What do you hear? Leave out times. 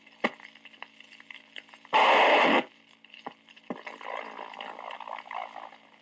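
Police radio Dictabelt recording played back at half speed: hiss and crackle over a steady low hum, with scattered sharp clicks.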